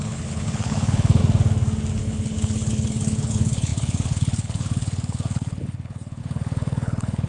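Small motorbike engine running close by with an even, rapid chugging beat, loudest a second or two in. A steady hum over it stops about three and a half seconds in.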